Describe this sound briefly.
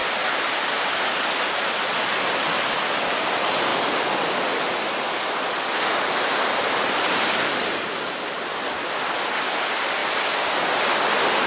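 Surf washing up a sandy beach.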